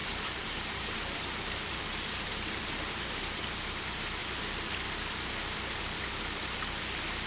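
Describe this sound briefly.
Steady rushing of water pouring through the paddles of a canal lock as the chamber fills or drains around two narrowboats, with a low steady hum underneath.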